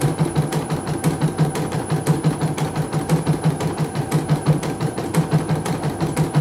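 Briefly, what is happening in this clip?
CNY portable computerized embroidery machine stitching, its needle mechanism clattering in a fast, even rhythm.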